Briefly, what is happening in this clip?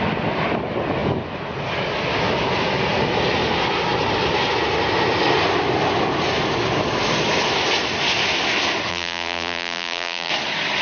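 Airbus A380's four Rolls-Royce Trent 900 jet engines on final approach as the airliner passes low.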